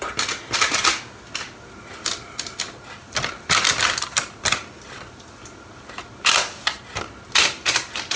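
Baking paper lining a cake tin crackling and rustling in short, irregular crackles as it is handled, loudest about six and a half seconds in.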